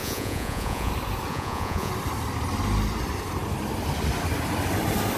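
Fire engine driving past close by, its engine rumbling and growing loudest about two and a half seconds in as it goes by.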